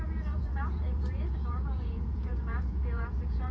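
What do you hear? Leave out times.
Steady low rumble inside the cabin of a Boeing 737 MAX 8 during pushback and engine start, with passengers talking indistinctly in the background.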